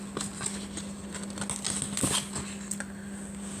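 Laminated picture cards being handled and moved on a laminated board: a few soft clicks and short rustles, most of them around the middle.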